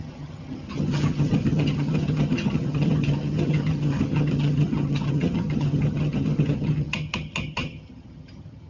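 Gas wok burner running with a loud, steady low hum from about half a second in, while a metal ladle stirs and scrapes scrambled eggs and cherry tomatoes around the wok. Near the end comes a quick run of ladle clanks on the wok, and then the burner noise drops away.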